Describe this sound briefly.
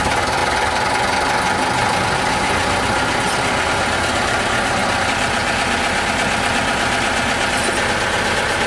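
Lister JP4 four-cylinder diesel engine running steadily at its governed speed just after its first start since being repaired, driving the generator's alternator. The running note holds level.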